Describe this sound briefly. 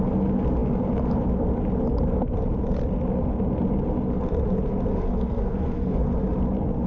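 Steady loud rumble of a gravel bike descending at speed: wind buffeting the microphone over the hum of 40 mm tubeless tyres rolling on gravel, with faint scattered ticks of small stones.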